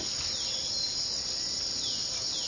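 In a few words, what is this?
insects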